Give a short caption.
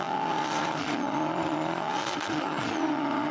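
Pontiac Firebird Trans Am's V8 revving up and down over and over in a long burnout, the rear tyres spinning on the road and a thin whine rising and falling with the revs.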